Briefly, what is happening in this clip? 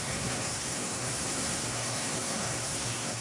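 OKK HM100S CNC horizontal machining center running inside its enclosure.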